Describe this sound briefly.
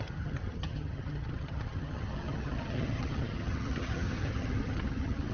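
City street ambience: a steady rumble of traffic passing on wet roads.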